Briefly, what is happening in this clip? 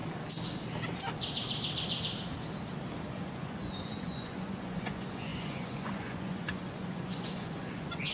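Birds chirping.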